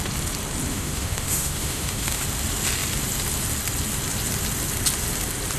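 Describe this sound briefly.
Wood campfire crackling and hissing, with sharper pops now and then.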